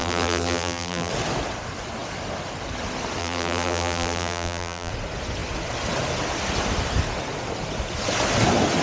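Small waves washing up on a sandy beach, rising and falling, with wind buffeting the microphone. One wash swells louder about eight seconds in.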